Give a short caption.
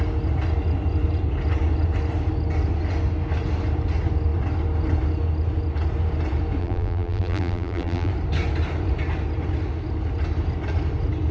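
Norfolk Southern freight train cars (flatcars, tank cars, a boxcar) rolling steadily past: a continuous low rumble with the wheels clicking over rail joints.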